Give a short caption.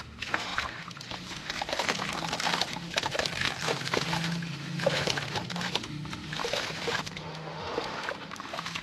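Moulded cylinders of gritty dirt crumbled by hand into a basin of water: a continuous pattering and splashing of crumbs and grit dropping into the water, dense with fine crackles and broken by a few short pauses.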